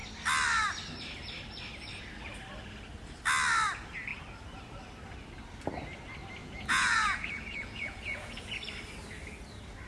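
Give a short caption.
A bird cawing.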